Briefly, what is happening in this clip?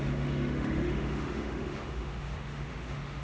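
Epson L1300 inkjet printer running while it prints a sheet of stickers and feeds it out, over a steady low rumble.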